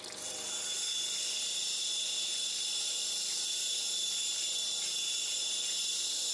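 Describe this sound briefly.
Diamond Pacific Genie lapidary machine running with its water drip, a steady motor hum.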